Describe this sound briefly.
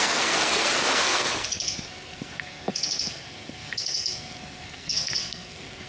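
Shallow rocky river rushing over stones.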